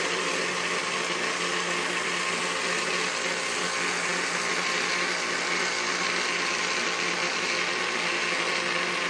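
Countertop blender running at a steady speed, blending a liquid soursop puree thinned with cold water.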